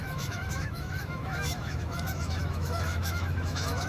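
A large flock of geese honking, many overlapping calls at once, with a steady low rumble underneath and a brief thump near the end.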